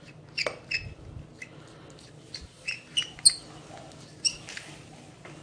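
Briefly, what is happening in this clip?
A spoon scraping and tapping inside a small cup as cocoa powder is scraped out, giving a few scattered light clicks and squeaky scrapes.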